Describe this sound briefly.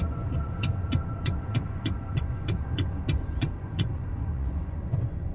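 Low rumble of an ambulance cab with its engine running.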